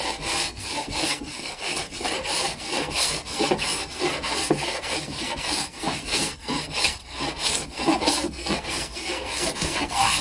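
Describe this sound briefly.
A hand-held block rubbed quickly back and forth over a pine board, many short scratchy strokes.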